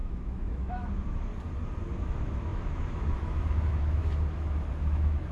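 City street traffic: a motor vehicle's low engine rumble with road noise, growing a little louder in the second half.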